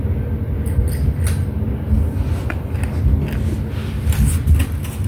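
Scattered light clicks and rattles of small objects being handled, over a low rumble.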